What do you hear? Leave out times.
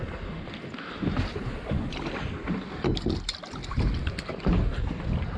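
Wind buffeting the microphone on a fishing boat's deck, with a series of sharp knocks and thumps of handling and footsteps on the deck.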